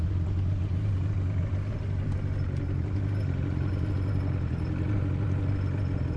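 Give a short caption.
Boat's outboard motor running steadily at low speed, a continuous low hum.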